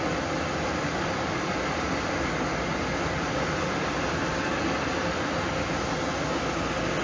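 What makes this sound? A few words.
car wash dryer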